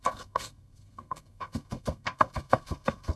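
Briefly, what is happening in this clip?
Chef's knife chopping carrots on a wooden cutting board.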